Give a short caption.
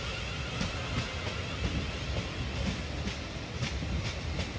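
South Western Railway passenger train approaching and running past close by, its low rumble growing louder.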